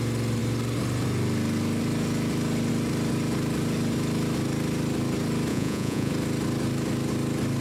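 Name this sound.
motorcycle engine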